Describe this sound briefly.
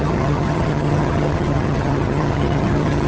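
Steady low background noise with a faint hum, unchanging throughout, with no distinct events.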